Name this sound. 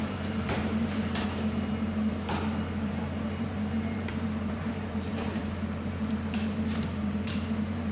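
knife on board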